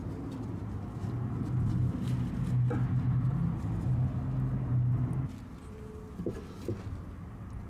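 Gloved hands working a tube of exhaust repair paste against the pipe: soft rustling and squelching handling noises, with a couple of sharp clicks about two-thirds of the way in. Under them a low hum swells for a few seconds and then fades about halfway through.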